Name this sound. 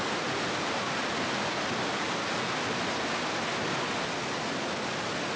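rushing noise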